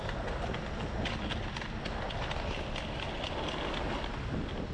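Footsteps on a paved sidewalk at a steady walking pace, heard as light repeated ticks over a steady low rumble of wind on the microphone.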